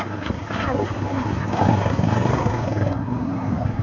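Dogs barking and yipping in greeting as a small motorcycle rides up, its engine running steadily underneath; the loudest sound is a short, sharp bark just after the start.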